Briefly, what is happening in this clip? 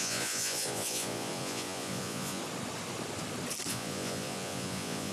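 Graphite pencil scratching on Bristol board paper in short quick strokes.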